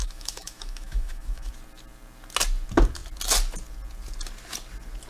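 Trading cards being handled and flipped with gloved hands: scattered light clicks and rustles of card stock, with a short cluster of louder snaps and scrapes about halfway through.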